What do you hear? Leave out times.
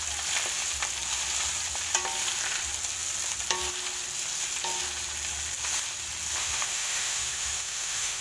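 Garlic fried rice sizzling in a metal wok over a gas flame while a wooden spatula stirs and scrapes through it, with scattered knocks of the spatula against the pan.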